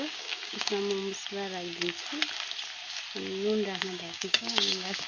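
Chunks of buffalo meat with tomato frying in a metal wok and stirred with a metal spatula: steady sizzling with scrapes and clicks of the spatula against the pan. A low wavering tone comes and goes underneath.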